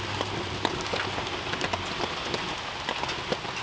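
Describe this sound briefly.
Steady rain falling, dense with sharp ticks of drops striking hard surfaces close by.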